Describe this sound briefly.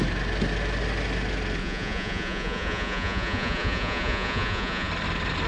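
Forklift engine idling steadily while it moves and loads nets.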